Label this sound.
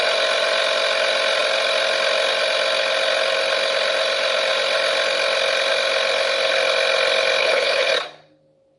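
tire inflator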